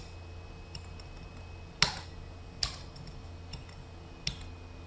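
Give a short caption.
About half a dozen scattered clicks of a computer mouse.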